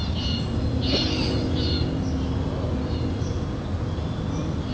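Geese calling in short, irregular calls over a steady low background noise.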